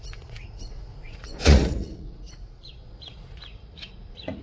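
A pickup truck's steel cab door slammed shut once, about a third of the way in, with a short low ring after the bang. Birds chirp briefly and repeatedly throughout.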